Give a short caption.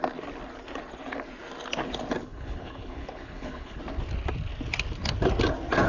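Mountain bike ridden over a rough dirt trail.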